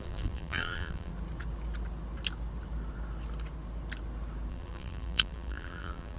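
Mouth sounds of a person who has just drunk from a plastic water bottle: swallowing, then a few sharp lip and tongue smacks spread a second or more apart.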